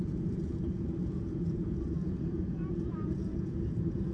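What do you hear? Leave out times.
Cabin noise of a Boeing 747-8 taxiing on the ground, its GE GEnx engines at low thrust giving a steady low drone with a hum in it, heard from inside the cabin over the wing. A few faint clicks sound through it.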